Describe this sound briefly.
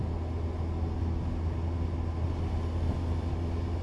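Kawasaki ZZR 1400 inline-four motorcycle engine running at a steady cruise on the road. Its note holds even.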